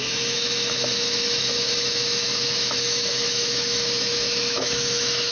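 Hakko FR-810B hot air rework station switched on with a button click: its blower spins up in a fraction of a second and then runs with a steady hum and a rushing air hiss, the heater warming up. The hiss gets louder near the end as the handpiece is taken up.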